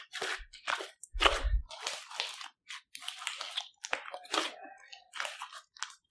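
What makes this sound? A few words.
slime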